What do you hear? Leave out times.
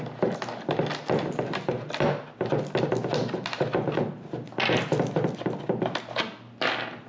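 Thumb screws being turned and the plastic shell of a GDome underwater phone housing being handled, opening the housing. Many quick clicks and knocks.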